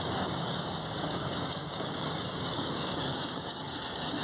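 Steady rain hitting the windshield and roof of a moving Ford Explorer, heard inside the cabin, mixed with the hiss of tyres on the wet highway.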